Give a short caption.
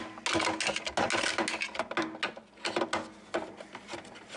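Irregular clicking and clattering of hand tools, screw terminals and wiring being handled as wires are pulled out of an old RV power panel, over a faint steady hum.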